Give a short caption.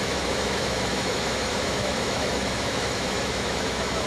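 Cessna 152's four-cylinder Lycoming engine and propeller running steadily in cruise flight, heard as a constant drone with the rush of airflow.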